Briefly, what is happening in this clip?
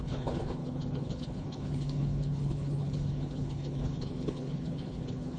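Tractor engine running steadily, with scattered clicks and knocks.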